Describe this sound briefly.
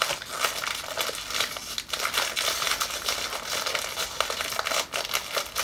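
Packaging crinkled and torn open by hand.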